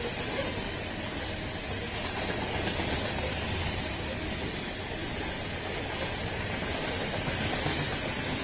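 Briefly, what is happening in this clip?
Freight train of covered hopper cars rolling past close by: a steady, loud noise of steel wheels running on the rails.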